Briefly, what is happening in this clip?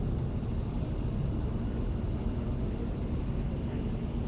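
Steady low engine-like rumble with a constant low hum, under indistinct crowd voices.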